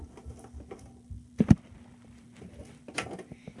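A few sharp knocks and clicks from objects being handled, the loudest a quick pair about one and a half seconds in, over a faint steady low hum.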